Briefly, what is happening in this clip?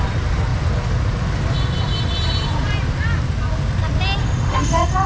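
Busy roadside street ambience: a steady rumble of road traffic and motorbikes.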